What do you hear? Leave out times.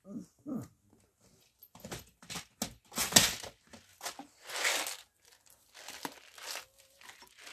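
Rummaging through craft supplies: irregular plastic crinkling and rustling.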